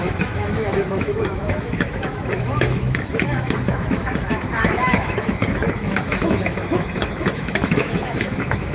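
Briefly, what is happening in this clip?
Many quick footsteps of a group of footballers going down concrete stairs, a dense, uneven patter of footfalls.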